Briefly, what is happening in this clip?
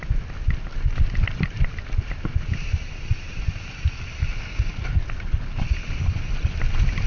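Mountain bike ridden fast over a dirt singletrack, with a steady wind rumble on the camera microphone and many small rattles and clicks from the bike over the bumps.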